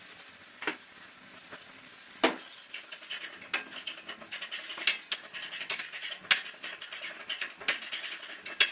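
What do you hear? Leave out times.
Food frying in hot oil in a pan on a gas stove.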